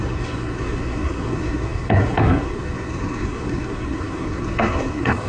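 Porcelain sugar bowl, its lid and a spoon clinking: two sharp clinks about two seconds in, and two more near the end.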